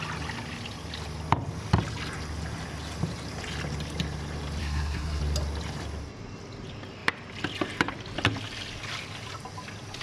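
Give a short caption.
Tap water running into a sink and splashing over raw chicken feet in a bowl and pork ribs on a metal tray as they are rinsed, with occasional sharp clinks and knocks from the spoon, bowl and tray being handled.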